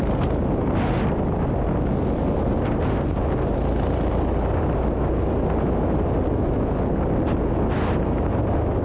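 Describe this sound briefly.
Royal Enfield Himalayan's single-cylinder engine running steadily while the motorcycle is ridden off-road, with a couple of brief sharp clicks early on.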